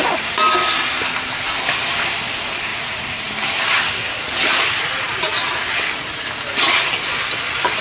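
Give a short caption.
Food frying in a pan while being stirred.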